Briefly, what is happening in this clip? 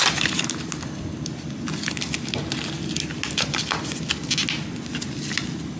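Foil-lined plastic wrappers of collection-card gummy packs crinkling as they are handled and torn open, in several bursts of crinkling.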